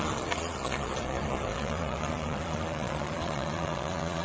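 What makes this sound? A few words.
wheel loader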